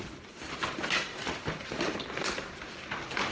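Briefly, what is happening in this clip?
Cardboard shipping box and its packing being handled: a string of irregular rustles, scrapes and knocks.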